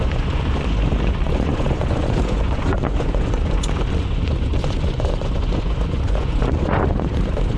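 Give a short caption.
Wind rushing over the microphone during a mountain bike descent, with scattered knocks and rattles from the bike over rough trail.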